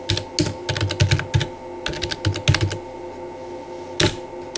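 Computer keyboard typing: a quick, irregular run of keystrokes, then a pause and two louder single clicks near the end.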